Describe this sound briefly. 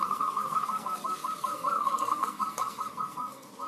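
Caged zebra doves cooing: soft low coos throughout.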